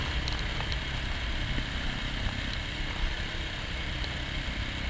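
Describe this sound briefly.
Yamaha dirt bike's engine running steadily while being ridden.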